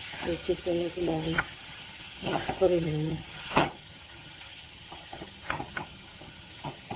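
Wooden spatula stirring potatoes and chicken in an aluminium karahi, scraping and knocking against the pan over a soft steady frying sizzle. A few short pitched sounds come in the first half, and the sharpest knock comes about halfway through.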